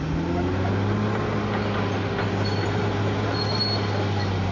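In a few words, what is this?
bulldozer engine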